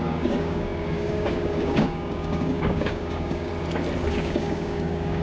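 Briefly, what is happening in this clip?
Takeuchi excavator's diesel engine running steadily under load while the bucket works rocky soil, with scraping and a few sharp clanks of rock against steel.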